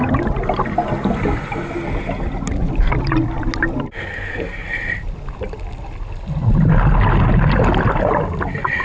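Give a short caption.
A diver's slow breathing in the water.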